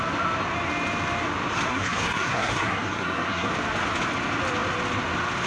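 Steady engine, tyre and wind noise inside the cabin of a moving road vehicle, even and unbroken.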